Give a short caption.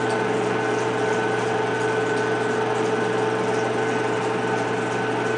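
Film projector running.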